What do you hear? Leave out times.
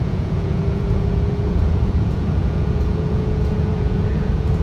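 Inside a 2022 Gillig Low Floor Plus 40-foot CNG transit bus under way: a steady drone of the natural-gas engine and road noise.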